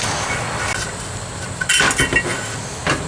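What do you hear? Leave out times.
Light clicks and clinks as transmission sealing rings are handled and worked onto the hub of an aluminium transaxle rear cover.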